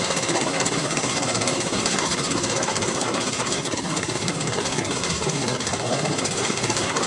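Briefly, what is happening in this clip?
Small engine of a motorized outrigger boat (banca) running steadily, a loud, rapid, even pulsing of its firing strokes.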